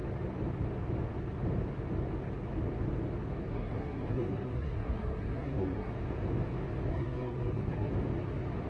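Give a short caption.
Diesel semi-truck engine idling steadily, heard from inside the cab.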